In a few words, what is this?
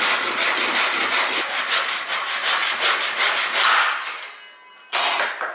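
hand saw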